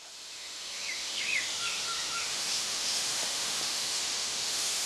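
Outdoor ambience by a forest stream fading in from silence: a steady high hiss of rustling and flowing water, with a small bird giving a few short warbling chirps about a second in.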